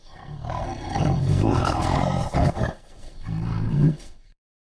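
Tiger roaring, two roars in a row, the second shorter, then it stops about four and a half seconds in.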